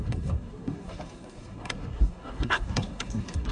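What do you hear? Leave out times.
Scattered light clicks and small metallic jingling from handled gear.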